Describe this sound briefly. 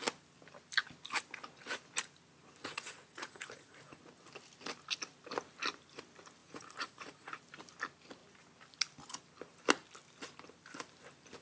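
A person chewing and crunching food from a papaya salad meal, with many quick crunchy bites.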